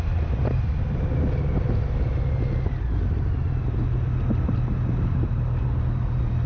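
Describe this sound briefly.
BMW K100 'flying brick' motorcycle engine running at a steady cruise.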